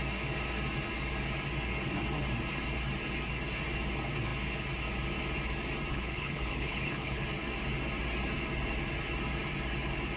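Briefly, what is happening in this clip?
Steady machine hum and hiss running without a break, with several fixed tones in it.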